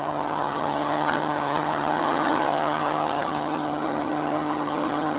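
Backhoe's diesel engine running steadily, heard from inside the cab, with a constant low hum under an even mechanical noise.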